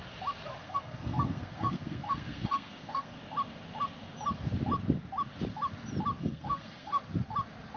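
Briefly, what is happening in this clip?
Animal calls outdoors.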